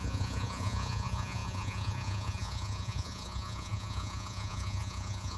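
Mercury 60 hp four-stroke outboard, a 1-liter four-cylinder, idling steadily while a garden hose feeds it fresh water for a flush, with the cooling water splashing out of the lower unit.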